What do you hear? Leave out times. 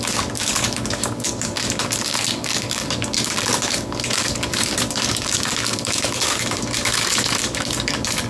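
Small clear plastic packet crinkling and crackling as it is handled and opened by hand to take out a bead bracelet.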